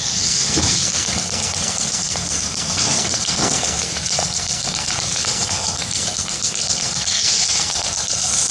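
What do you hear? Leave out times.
Small plastic baby bottle of milk being rolled and shaken between the palms to mix it: a steady rustling hiss of hands rubbing on the bottle, with faint irregular ticks.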